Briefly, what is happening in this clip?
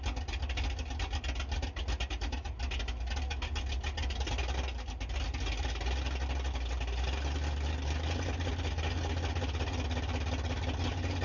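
Mega truck's engine running with a deep, loud rumble, heard from beneath the truck.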